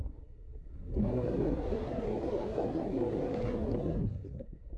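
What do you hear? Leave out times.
Wind buffeting an action camera's microphone as a rope jumper swings on the rope under a bridge.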